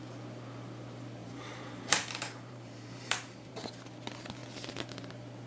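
Clear plastic wrapping rustling and crinkling and a cardboard insert being handled, in a few short bursts, the loudest about one and a half seconds in, over a steady low hum.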